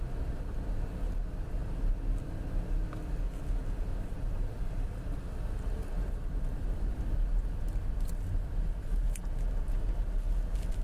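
Porsche engine and drivetrain running at low speed with a steady low rumble as the car creeps along. A few faint clicks come in the last couple of seconds.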